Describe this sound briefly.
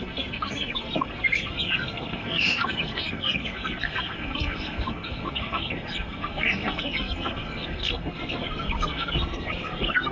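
A large flock of young chickens calling continuously, many overlapping high peeps and clucks at once.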